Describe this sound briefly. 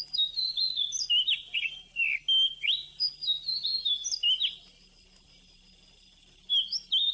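Oriental magpie-robin singing in repeated bouts of rapid, varied whistled notes.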